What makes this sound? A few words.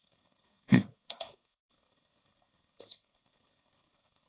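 computer mouse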